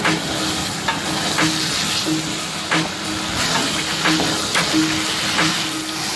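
Wooden spatula stirring and scraping chhena (fresh cheese curd) in a nonstick pan over heat, under a steady sizzle, with a light knock or scrape of the spatula on the pan about every two-thirds of a second. The curd is being cooked dry for sondesh.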